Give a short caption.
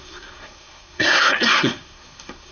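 A man coughs.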